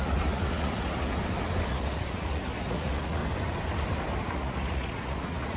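Road traffic on wet cobblestones: a city bus passing close, then cars driving by, a steady noise of tyres on the wet stones. A low wind rumble on the microphone runs underneath.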